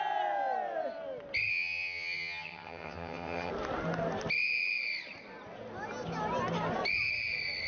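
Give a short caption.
A chorus of voices shouting out together in long falling cries.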